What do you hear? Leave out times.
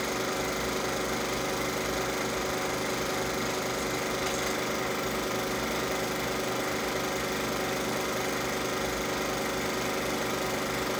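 Film projector running steadily: a constant mechanical whir with a fast, even flutter from the motor and film transport.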